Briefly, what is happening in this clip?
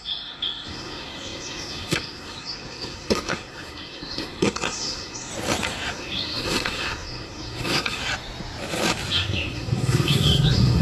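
Raw ground beef worked by hand on a wooden cutting board: a series of sharp knocks and taps on the board.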